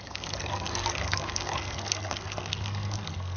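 A thin stream of water poured from above into a stemmed drinking glass, splashing and bubbling steadily, with a low steady hum underneath.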